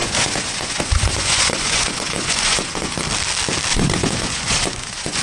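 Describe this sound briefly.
Aerial fireworks going off in a dense run of bangs and crackling bursts.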